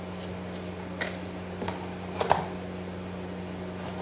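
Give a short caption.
Handling of cardboard packaging and plastic diamond-tester cases on a table: scattered light clicks, taps and rubbing.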